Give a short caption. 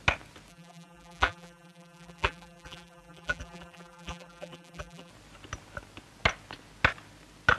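Stone hewer's hammer striking a whetstone slab with its edge, splitting it into thin staves: sharp, irregular clicks and clinks, about ten harder strikes among lighter taps.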